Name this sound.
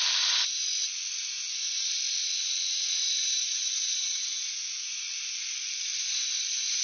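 belt grinder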